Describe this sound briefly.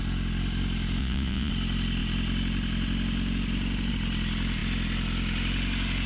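2016 BMW S1000RR inline-four sportbike engine, fitted with a carbon-fibre exhaust, idling steadily.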